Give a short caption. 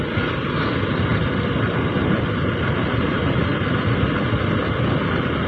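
Steady wind rush and running noise of a motorcycle cruising at an even speed, heard through wind on the rider's camera microphone.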